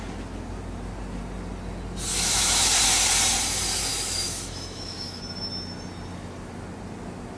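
Diesel locomotive approaching slowly, its engine a steady low drone. About two seconds in, a loud hiss starts and lasts about two and a half seconds.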